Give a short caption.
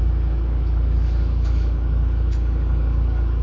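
Steady low mechanical hum, even throughout, with a few faint clicks.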